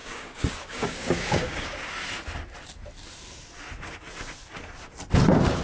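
Large cardboard drone box being lifted off its foam packing base: cardboard scraping and rubbing with a few knocks, then a loud cardboard thump and rustle about five and a half seconds in as the empty box is put down.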